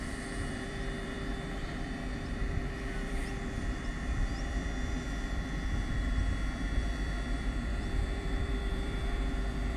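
WAG-12B twin-section electric locomotive standing at a signal, its cooling blowers and transformer running with a steady hum and several steady whining tones. A bird chirps quickly many times near the end.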